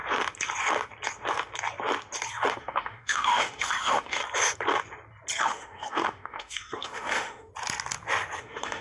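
Frozen block ice coated in matcha powder being bitten and chewed, crunching and cracking in quick dense runs as the ice breaks between the teeth, with a short lull past the middle.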